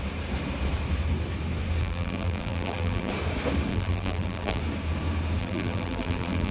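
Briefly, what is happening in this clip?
Metre-gauge passenger train running, heard from inside the coach as a steady low rumble.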